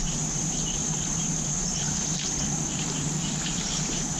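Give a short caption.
A steady, high-pitched insect chorus, a continuous shrill that never breaks, with a few faint clicks scattered through it.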